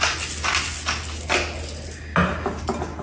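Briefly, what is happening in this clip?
Hand pepper mill grinding peppercorns in a string of short, gritty rasps, one turn after another at an uneven pace.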